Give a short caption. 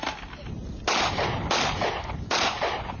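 Four handgun shots.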